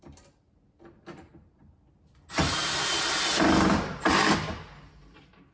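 Cordless drill/driver driving a screw to fix a metal drawer runner inside a kitchen cabinet. It runs for about a second and a half from near the middle and grows louder under load, then gives a short second burst to seat the screw. A few light clicks and knocks from handling come before it.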